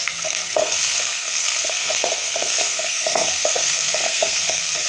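Sliced onions and green chillies sizzling in hot groundnut oil in a metal kadai, with a metal spatula scraping and knocking against the pan as they are stirred.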